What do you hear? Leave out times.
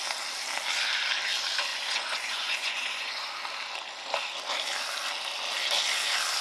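Pork neck steaks and chopped onions sizzling in a hot enamelled pan as they are turned over with tongs.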